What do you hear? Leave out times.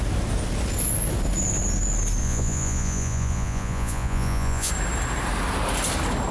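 Road traffic with heavy vehicles: a steady low rumble.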